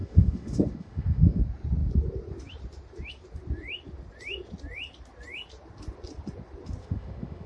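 A small songbird gives a string of short rising chirps, about six in three seconds, with faint pigeon cooing underneath. Low rumbling bumps on the microphone are loudest in the first two seconds.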